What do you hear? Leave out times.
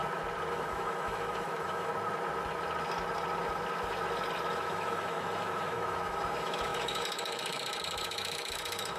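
Drill press motor running steadily with a constant whine while its bit drills out the metal rivet holding a die-cast toy car's chassis together.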